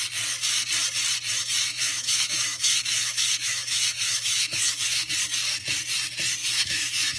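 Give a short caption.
Wire brush scrubbing rapidly back and forth over torch-charred oak, scraping away the loose char and ash, which is the brushing stage of a shou sugi ban (yakisugi) finish.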